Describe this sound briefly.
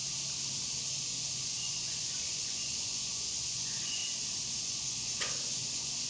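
Steady high-pitched insect chorus over a low steady hum.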